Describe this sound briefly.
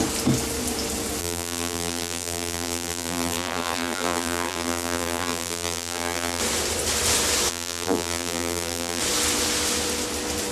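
Chopped onions and garlic sizzling steadily in a frying pan. A few sharp knocks of cookware ring out.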